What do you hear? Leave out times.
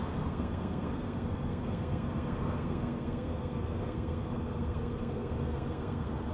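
Leyland Atlantean double-decker bus's rear-mounted Leyland 680 diesel engine, heard from the back seat just in front of it, running steadily as the bus drives along the road.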